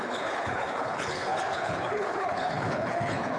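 A basketball being dribbled on a hardwood court, its bounces knocking over the steady chatter and calls of the arena crowd.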